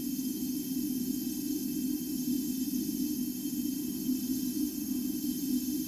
Gėlių g., Ringaudai, Lithuania - Gasbox hum
A humming gasbox near a "Maxima" store. Mid-recording the hum becomes considerably louder as more gas is being drawn. Some background traffic sounds can also be heard. Recorded from a point-blank distance with ZOOM H5.
Kauno apskritis, Lietuva, 20 April